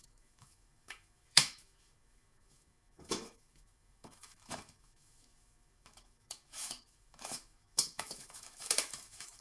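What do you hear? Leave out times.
Scattered clicks and taps of trading cards and plastic card holders being handled on a desk.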